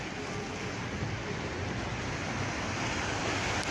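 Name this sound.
road traffic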